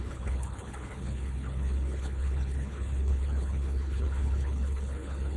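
A steady low mechanical hum, like a motor running, with no clear change in pitch or rhythm.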